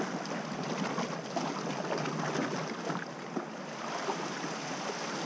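Small sea waves washing and splashing over shoreline rocks, a steady crackling rush of water with foam fizzing in the surf.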